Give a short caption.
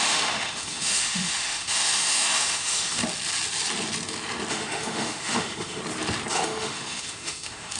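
Sudsy sponges squeezed by hand in soapy water.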